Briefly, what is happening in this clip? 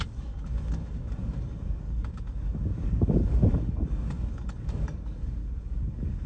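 Wind buffeting an outdoor microphone.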